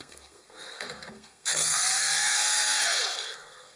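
Cordless electric screwdriver backing out small screws from a cooktop's circuit board. The motor whine winds down at the start. It then runs again steadily for about a second and a half and drops in pitch as it slows to a stop.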